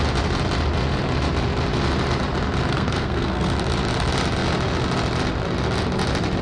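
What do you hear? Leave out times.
Starship SN10's three Raptor rocket engines firing during ascent, heard from a distance as a steady rumbling noise.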